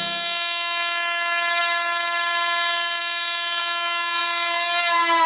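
Electric locomotive horn held in one long steady blast, its pitch dropping near the end as the speeding train passes. The rush of the passing train swells at the same moment.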